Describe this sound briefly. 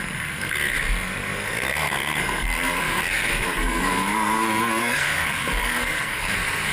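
Dirt bike engine revving hard and dropping back again and again as the bike is raced, its pitch climbing and falling with each run through the throttle. Wind buffets the helmet-mounted microphone.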